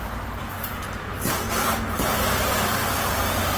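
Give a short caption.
Handheld gas torch burning with a steady hiss as its flame is played over plywood to scorch the surface.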